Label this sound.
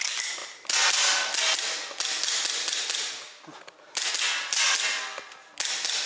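gel blaster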